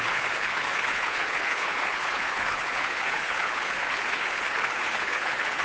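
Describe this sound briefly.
Opera-house audience applauding steadily, greeting the conductor at the podium.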